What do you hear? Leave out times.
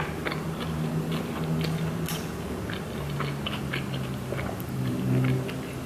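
A person biting into and chewing a large burrito in a flour tortilla, close to the microphone: many small clicks and smacks of the mouth as she chews.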